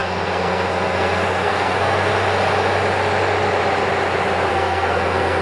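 Crawler bulldozer's diesel engine running steadily under load as it pushes dirt, a constant low drone.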